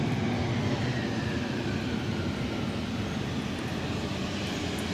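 Airbus A320 jet airliner rolling out after landing on a wet runway: a loud, steady rush of jet engine noise and tyre spray, with a faint whine falling in pitch about two seconds in.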